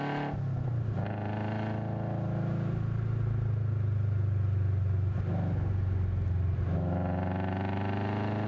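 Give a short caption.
Turbocharged 2005 Subaru Legacy GT engine, heard from inside the cabin, pulling hard in repeated bursts.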